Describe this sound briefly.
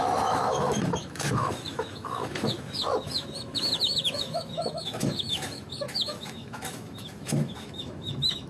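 Newly hatched chicks peeping continuously in fast, high cheeps.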